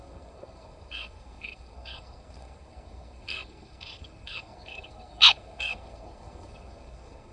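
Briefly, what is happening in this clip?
White-winged terns calling at the nesting colony.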